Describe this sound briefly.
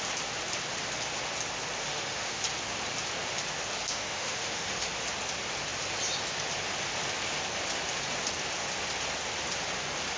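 Steady rainfall, with scattered sharp clicks of single drops striking close by.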